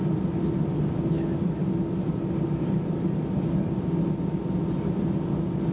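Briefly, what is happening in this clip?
Steady cabin drone inside an Airbus A320-214 taxiing, its CFM56 engines at idle, heard as a constant low hum over an even rumble.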